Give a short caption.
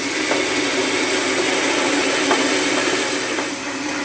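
Metal lathe running steadily with a metal hub spinning in the chuck, and a cutting tool turning an angle on the hub.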